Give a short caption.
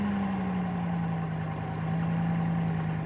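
Bugatti Chiron's 8.0-litre quad-turbocharged W16 engine starting, heard at the exhaust.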